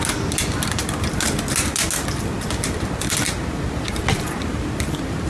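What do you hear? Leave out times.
Light, irregular clicks and taps of a mechanical pencil knocking against fingers as it is spun and flipped in the hand.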